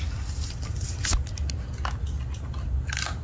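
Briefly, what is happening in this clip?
Scattered light clicks and crunches as a monitor lizard bites at a slightly cracked quail egg held in its jaws and shifts about in a plastic tub.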